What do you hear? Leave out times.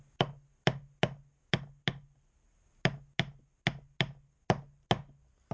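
About fourteen sharp wooden knocks with a short low thud, as a ball bearing is tapped down onto the shaft of a Yanmar 1GM10 water pump using a strip of wood on a wooden block.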